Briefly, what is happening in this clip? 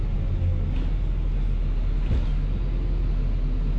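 MAZ-103 city bus driving at speed, heard from inside the passenger cabin: a steady low rumble of engine and tyres.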